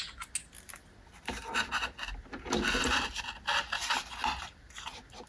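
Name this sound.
handling noise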